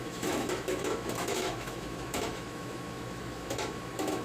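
Stainless-steel wire racks clinking and knocking against the metal interior of a UV sterilizer cabinet as they are handled and fitted into place: irregular light metallic knocks, bunched in the first two seconds and again a couple of times near the end.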